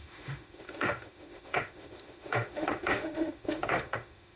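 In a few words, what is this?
hex key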